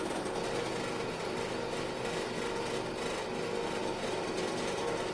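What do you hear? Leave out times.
A few clicks.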